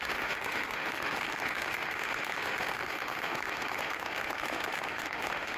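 Spectators in a football stadium applauding, many hands clapping steadily without a break.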